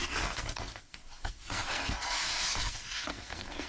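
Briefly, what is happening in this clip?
Fingers tapping and rubbing on the glossy paper page of a hardcover picture book, with small scattered clicks.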